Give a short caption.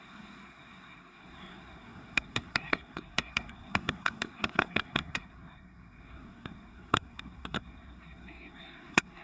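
Wind rushing over a helmet-mounted GoPro during a paragliding flight.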